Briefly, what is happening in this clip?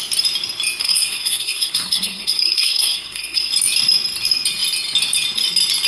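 Continuous high tinkling and jingling of chimes, dense and unbroken.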